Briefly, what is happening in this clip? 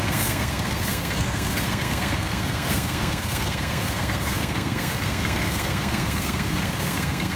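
Vehicle engines idling in stopped traffic: a steady low rumble, including the motorcycle and the jeepney alongside it.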